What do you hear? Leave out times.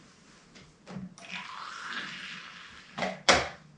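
Hot water poured from a thermos into a chimarrão gourd, the pitch rising as the gourd fills, among small clicks and knocks of the gourd and thermos being handled. A sharp click a little after the pouring is the loudest sound.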